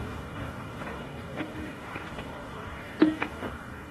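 Mostly quiet, with a few faint isolated ticks and then a short cluster of sharper clicks and knocks about three seconds in.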